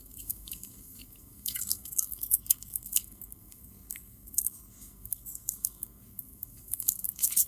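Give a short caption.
Close-miked eating sounds of spaghetti carbonara: noodles drawn into the mouth and chewed.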